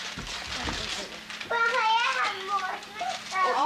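A child's excited voice, a drawn-out exclamation about two seconds in and another starting near the end, after a second or so of rustling and low bumps of handling noise. A steady low hum runs underneath.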